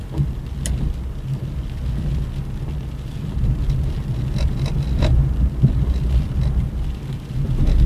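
Steady low rumble of a car driving on a wet road, heard from inside the cabin, with a couple of sharp clicks about half a second in and again about halfway through.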